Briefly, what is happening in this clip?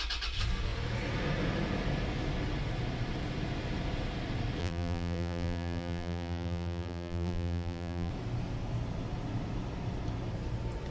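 Toyota Prado's 4.0-litre V6 started with the push button.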